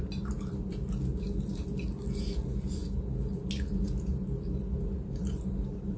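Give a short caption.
A person eating rice and shredded chicken by hand: soft chewing with scattered small mouth and finger clicks against the plate, over a steady low hum.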